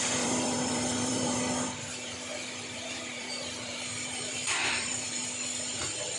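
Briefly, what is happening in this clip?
Steel-on-carbide clinking as buttons are handled at the drill bit head.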